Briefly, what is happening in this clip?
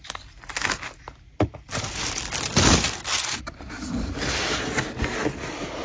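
Clear plastic bags of small trinkets being handled and packed, crinkling and rustling in irregular bursts, with small hard plastic charms and clips clicking against each other.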